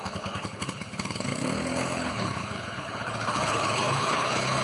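TVS Apache RTR 160's 160 cc single-cylinder air-cooled four-stroke engine running, heard at the exhaust. It is idling with a fast, even beat, is blipped once about two seconds in, and runs at higher revs again near the end.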